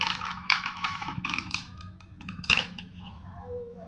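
Thin plastic lid of a disposable food tub being prised and pulled off, crackling and creaking under the fingers, with one sharp snap about two and a half seconds in as it comes free.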